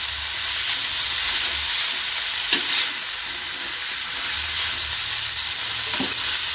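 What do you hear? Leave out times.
Shredded mackerel tuna and chillies sizzling steadily in a wok as a metal spatula stirs and scrapes through it, with a few sharp knocks of the spatula against the pan.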